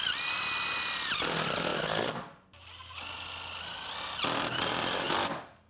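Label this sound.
cordless drill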